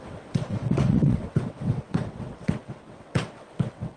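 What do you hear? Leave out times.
Football being juggled.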